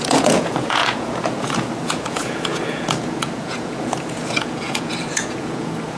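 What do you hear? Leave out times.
Hard black plastic drive enclosure and a screwdriver being handled.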